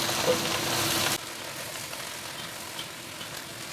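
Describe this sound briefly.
Stir-frying in a wok.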